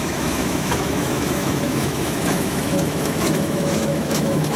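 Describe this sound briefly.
An engineering train of flat wagons loaded with used track rolls past at speed, its wheels clattering over the rail joints.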